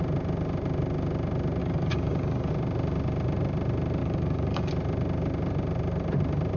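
Isuzu D-Max pickup's engine idling steadily, heard inside the cab, with a few faint clicks and a soft bump about six seconds in.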